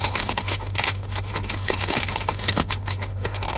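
Small paperboard product box being opened by hand: cardboard flaps scraping and rustling, with many short irregular clicks.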